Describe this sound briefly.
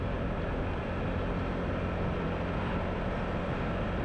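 Motor scooter running at a steady cruising speed, its engine hum mixed with road and wind noise.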